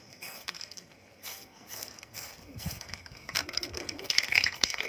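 An aerosol spray-paint can being shaken, its mixing ball rattling fast inside. Faint short hisses come before it, and the rattling starts about three and a half seconds in, growing louder.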